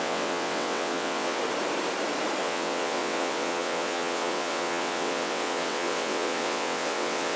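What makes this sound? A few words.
river rapids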